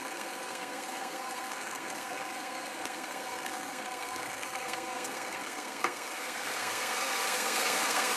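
Pork boiling down in a pan on a portable gas stove, a steady sizzling hiss that grows louder from about six seconds in. Underneath it is the steady hum of an engine running.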